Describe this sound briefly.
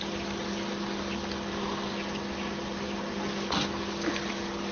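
A steady low hum with a few faint clicks from a fork in a plastic bowl.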